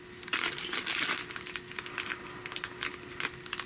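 Clear plastic bag crinkling as it is handled, with a dense burst of crackling about half a second to one and a half seconds in, then scattered light crackles.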